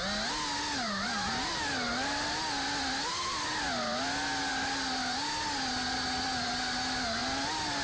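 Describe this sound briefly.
FPV quadcopter's motors and propellers buzzing loudly, close to the onboard camera, the pitch rising and falling constantly as the throttle changes.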